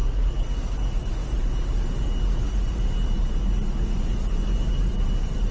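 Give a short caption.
Loud, deep, steady engine rumble of an enormous Hummer rolling slowly past overhead.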